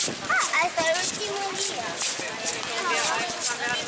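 Footsteps on stone paving at a walking pace, about two steps a second, with indistinct chatter of passers-by.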